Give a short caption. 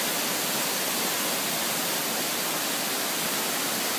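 Fast mountain river rushing noisily over rocks and fallen logs in whitewater rapids, a steady, unbroken sound.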